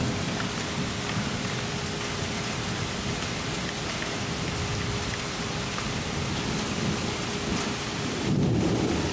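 Rain falling steadily in a thunderstorm, with a low rumble of thunder swelling about eight and a half seconds in.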